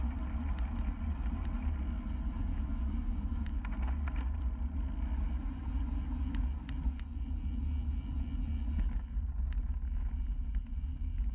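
Wind buffeting a GoPro's microphone on a bicycle moving at speed, with tyre noise: a steady, heavy low rumble with a few faint clicks.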